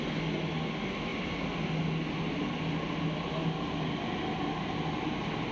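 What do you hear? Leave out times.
Steady rumble and low hum of a metro train standing at an underground platform.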